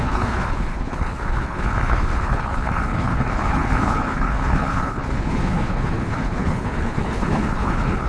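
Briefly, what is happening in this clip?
Motorcycle ridden at road speed, heard from the rider's seat.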